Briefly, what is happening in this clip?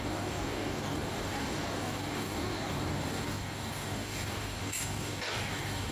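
Workshop machinery running with a steady low hum, overlaid by intermittent scrapes and clicks as shredded rubber and plastic shoe granules are scooped from a sack into a plastic tub.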